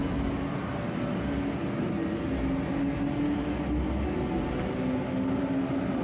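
Steady mechanical hum and rumble, with a wavering low tone running through it.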